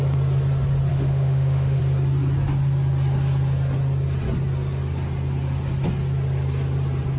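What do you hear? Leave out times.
Small boat's outboard motor running steadily at speed: one unchanging low drone.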